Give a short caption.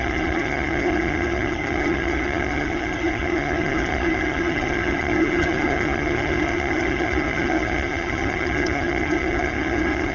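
Bicycle rolling along a road, its tyres making a steady rolling hum, with wind buffeting the bike-mounted camera's microphone and scattered small clicks and ticks.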